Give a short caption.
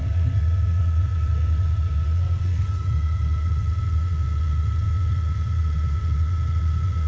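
Steady low drone of running machinery.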